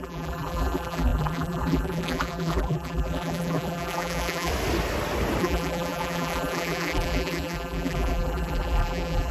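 Strong wind buffeting the microphone over rushing sea water, as heard from a fast-moving speedboat.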